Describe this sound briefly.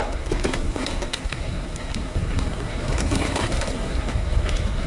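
Wind buffeting the microphone and tyres rolling over a dirt trail on a hardtail mountain bike, with scattered clicks and rattles from the bike over the rough ground.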